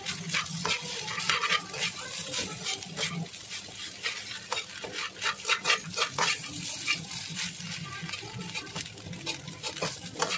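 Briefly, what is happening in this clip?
Fried rice being stir-fried in a hot wok with a metal slotted spatula: a steady sizzle with frequent scrapes and clicks of the spatula against the pan.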